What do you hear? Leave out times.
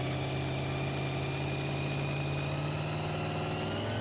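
Supercharged 496 big-block V8 with a 6-71 blower, running a jet boat at speed. Its pitch falls and climbs several times as the throttle is eased off and opened again.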